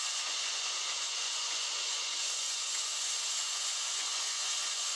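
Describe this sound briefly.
Large vertical band saw ripping a log lengthwise: a loud, steady hiss of blade and wood that holds without a break.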